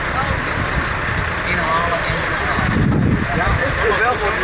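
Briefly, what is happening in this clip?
A parked fire engine running steadily, with people's voices talking under it.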